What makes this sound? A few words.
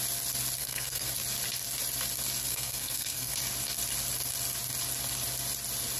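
frying onions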